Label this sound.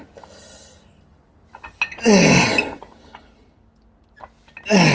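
breathing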